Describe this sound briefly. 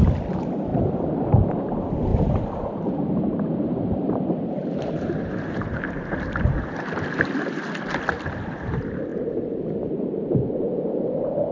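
Choppy sea water slapping and lapping against the hull of a plastic kayak, with irregular small knocks and splashes, and wind on the microphone.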